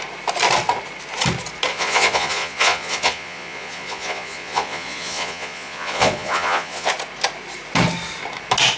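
Plastic parts of a wake-up light's housing knocking and clicking as they are handled and fitted together, in scattered irregular clicks with a quick run of sharper clicks near the end.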